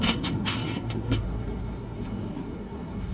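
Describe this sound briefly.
Nut being tightened onto a ladder-mounting bolt behind a bus bumper with a ratchet wrench.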